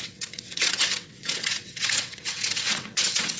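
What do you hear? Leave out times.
Parchment baking paper rustling and crinkling in irregular bursts as it is handled in a baking tray under a sheet of dough being pressed out by hand.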